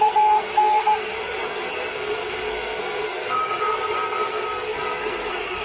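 R1155 bomber radio receiver picking up a Morse code signal, dots and dashes beeping at one steady pitch over static hiss. It stops about half a second in, leaving only static, and about halfway through a fainter, higher-pitched Morse signal comes in.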